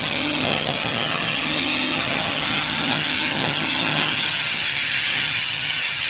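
Electric angle grinder rigged as a string trimmer, with nylon trimmer line threaded through a drilled cutting disc, running at speed as it cuts grass. Its pitch dips and recovers again and again.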